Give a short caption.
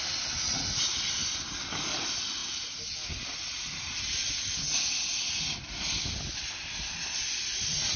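Small saddle-tank steam locomotive venting steam from its open cylinder drain cocks: a loud, continuous hiss.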